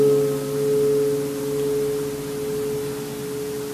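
Acoustic guitar's last strummed chord ringing out. A few steady notes slowly fade away, with a gentle waver in their loudness.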